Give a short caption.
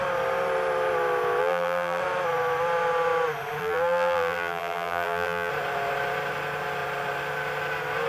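Quadcopter motors whining steadily, the pitch rising and falling as the throttle changes through the turns.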